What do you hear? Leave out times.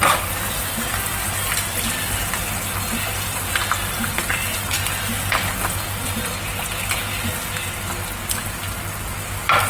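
Smoked catfish simmering in coconut-milk broth in a pot: a faint, steady bubbling over a low hum.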